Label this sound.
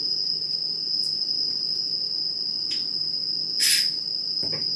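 knife cutting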